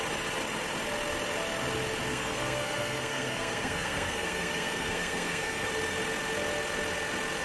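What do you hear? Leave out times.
Metal lathe running steadily, a constant machining noise with a faint steady whine.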